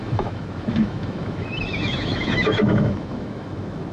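A horse whinnying once, about two seconds in, after a few sharp knocks.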